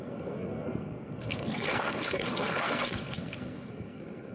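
Water sloshing around a landing net holding a hooked pink salmon at the surface, with a burst of louder splashing about one and a half seconds in that lasts about two seconds.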